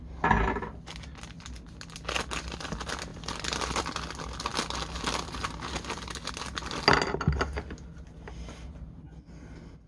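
A small clear plastic bag crinkling and tearing as it is opened by hand and a plastic part is worked out of it. The rustling is dense from about half a second in and thins out near the end.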